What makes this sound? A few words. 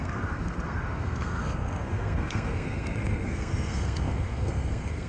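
crow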